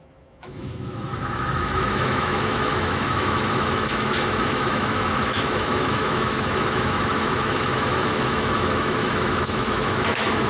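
Hand-held gas torch flame coming on under half a second in, then running steadily with a rushing hiss and low rumble as it dries the flux on a brass piece before soldering. A few light clicks over it.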